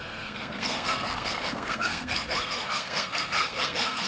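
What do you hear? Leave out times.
High-pitched whine of a 1:6 scale RC car's 2250KV brushless electric motor running on a 4S lipo, rising and falling in pitch as the car accelerates and slows.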